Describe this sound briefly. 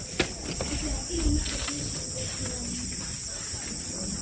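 Steady high-pitched chirring of insects, with a few short knocks over it.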